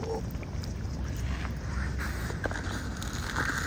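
Mute swan dabbling its bill in shallow water: small splashes and clicks of water over a steady low rumble of wind on the microphone.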